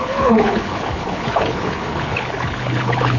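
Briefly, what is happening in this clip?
Elephant calls from an African elephant herd around a calf stuck in mud.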